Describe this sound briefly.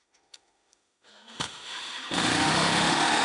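Power drill with a 3/8-inch socket driving #14 screws through a snow blocker bracket into the roof sheathing: three separate runs, each starting softly.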